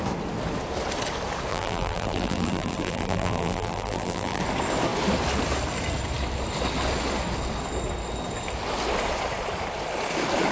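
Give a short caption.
Waves washing and breaking against shoreline rocks, with wind buffeting the microphone as a low rumble that rises and falls.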